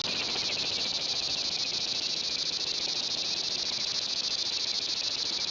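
Cricket chirping: a steady, high, rapidly pulsing trill that starts abruptly just after a brief dead silence.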